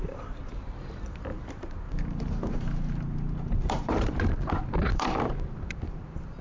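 Sharp clacks and knocks of hard plastic and a hand tool as a cut-out section of the Neuton mower's plastic deck is worked loose and pulled free. The knocks come in a quick cluster about four to five seconds in.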